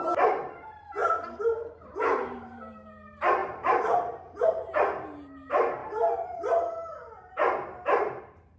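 Dogs in shelter kennels barking, about a dozen loud barks in a series, a few drawn out into falling whines or howls. The barking stops about eight and a half seconds in, and a steady outdoor hiss of traffic follows near the end.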